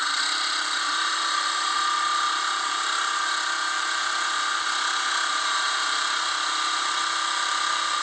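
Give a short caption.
Cordless drill spinning an abrasive cut-off disc and grinding through a steel bolt.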